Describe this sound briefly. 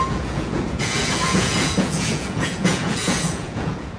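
Long Island Rail Road train running past at close range, its wheels clicking over the rails with brief squeals of wheel on rail.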